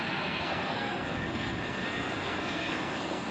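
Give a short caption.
Airbus A320's twin jet engines on final approach: a broad rushing jet noise with a high whine that grows louder.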